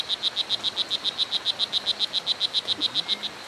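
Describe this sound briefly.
Strawberry poison dart frog (Oophaga pumilio) calling: a rapid, even train of high chirps.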